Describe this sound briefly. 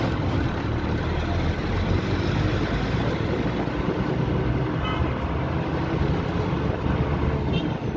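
Bus stand traffic noise.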